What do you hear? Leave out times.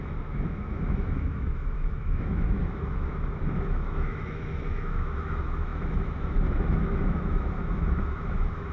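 Yamaha MT-09 motorcycle's three-cylinder engine running at a steady cruise, a low even hum under steady wind rush and road noise on the microphone.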